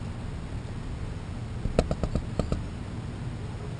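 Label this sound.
squirrel claws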